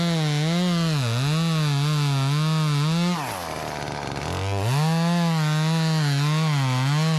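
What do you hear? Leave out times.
Two-stroke chainsaw running at high revs and cutting wood, its pitch wavering as the chain loads and frees.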